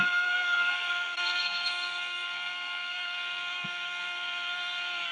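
A small electric motor running with a steady high-pitched whine, slowing and dropping in pitch near the end.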